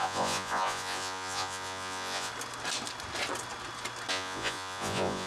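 Scattered sharp knocks and crackles from an open wood-furnace firebox as small chunks of firewood are set in around a can and the kindling fire burns, over a faint steady low hum.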